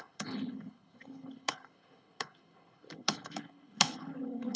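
Scattered clicks and keystrokes on a computer keyboard and mouse, about ten sharp separate clicks with the two loudest near the end.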